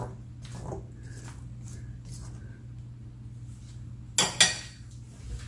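Metal spatula tapping lightly against a stainless steel sauté pan of drumstick pieces, then two sharp metal clinks close together about four and a half seconds in as the spatula is set down. A steady low hum runs underneath.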